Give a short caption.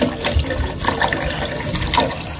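Kitchen tap running into a stainless steel sink while a Quaker parrot splashes and flaps its wings in the stream, with sharp splashes over the steady water.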